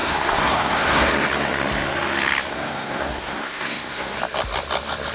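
Tornador compressed-air blowout tool blasting air, a steady rushing hiss as it blows dust out of a truck's interior door panel.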